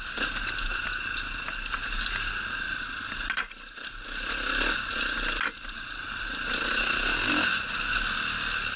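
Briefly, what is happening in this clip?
Enduro motorcycle engine running at a steady pitch while riding a rough, stony trail, with scraping and clattering from the bike over rocks.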